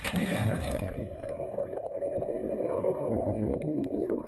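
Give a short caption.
A plunge into lake water: a splash.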